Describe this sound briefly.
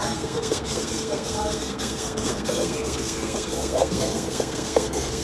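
Sharpie marker scratching across a canvas textured with modeling paste as lines are drawn: a continuous scratchy rubbing with many small catches.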